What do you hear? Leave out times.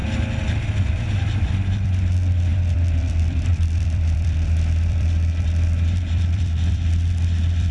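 Onboard sound of a motorcycle at track speed: heavy, steady wind rumble on the microphone with the engine running underneath.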